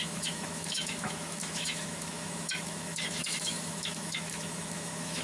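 Steady low hum from an IH cooktop's fish grill, with light crackles and clicks scattered through it as food is turned with chopsticks on the grill's metal wire rack.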